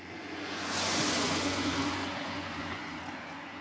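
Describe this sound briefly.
A car driving past.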